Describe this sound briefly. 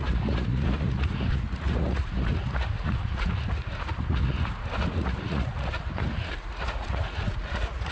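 A runner's own footsteps on a tarmac path, heard through a head-mounted camera as a steady running rhythm of light strikes, over a low rumble from movement on the microphone.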